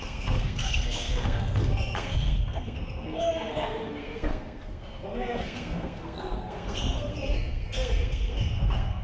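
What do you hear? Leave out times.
Badminton rallies in a large, echoing gym hall: repeated sharp hits of rackets on shuttlecocks and footfalls on the wooden floor, with people talking throughout.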